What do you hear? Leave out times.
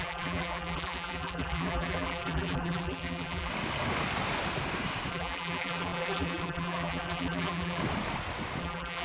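Small lake waves lapping and breaking on a pebbly shore.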